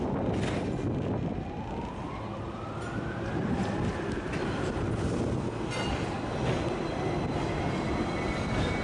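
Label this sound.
siren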